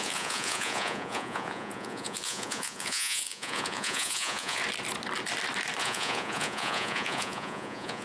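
Clear plastic protective sleeve crinkling and crackling as it is peeled and slid off a new Nook Color e-reader, with a louder crackle about three seconds in and quieter rustling near the end.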